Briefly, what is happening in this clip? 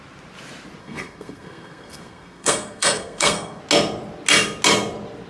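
Hand hammer striking the steel mount of a mini excavator's hydraulic thumb.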